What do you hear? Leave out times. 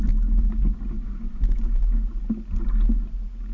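Several knocks and bumps on a small boat's hull and deck as a person clambers aboard, over a low uneven rumble and a steady low hum.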